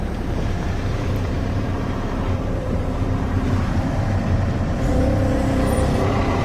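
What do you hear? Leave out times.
ASV RT-40 compact track loader's diesel engine running under way, heard from inside the operator's cab, with a steady hydraulic whine over the engine rumble.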